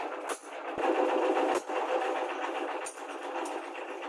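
Hand hammer striking a rebar knife blade on a cylindrical anvil, about five sharp blows at uneven spacing, under a steady background hum with two held tones.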